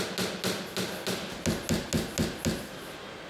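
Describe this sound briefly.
Hand tools worked on a car's metal body panel.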